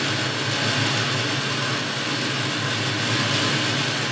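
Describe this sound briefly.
Boxford lathe switched on and running steadily: a loud mechanical hum of motor and gearing, with several steady tones.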